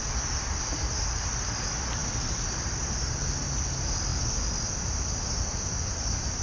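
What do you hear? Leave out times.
A steady, high-pitched chorus of crickets trilling at dusk.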